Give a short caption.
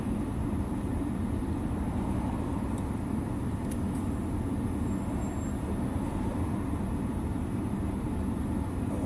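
Steady low rumble inside a running car's cabin.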